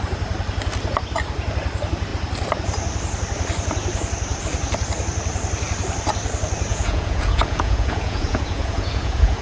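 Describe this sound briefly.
Kitchen knife cutting through crisp long beans and cucumber held in the hand.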